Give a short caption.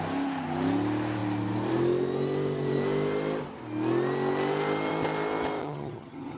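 A drift car's engine revving hard, its pitch climbing and dropping over and over as the throttle is worked through a drift run. Under it runs the noise of the spinning, smoking rear tyres.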